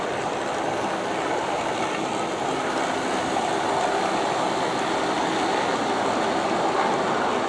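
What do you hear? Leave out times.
G-scale model passenger train running along its track: a steady rolling rumble of the wheels on the rails as the cars pass.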